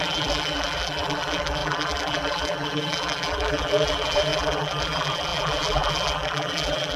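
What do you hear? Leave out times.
3DR IRIS quadcopter's electric motors and propellers humming steadily in flight, several steady tones wavering slightly in pitch.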